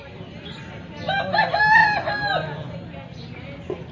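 A rooster crowing once, a cock-a-doodle-doo of a few short rising notes, a long held note and a falling last note, starting about one and a half seconds in.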